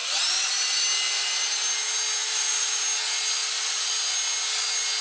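Dyson DC16 Animal handheld vacuum cleaner switching on with a click. Its motor spins up with a rising whine within about a second, then runs steadily with a high whine over the rush of air through an extension tube as it sucks up small scraps.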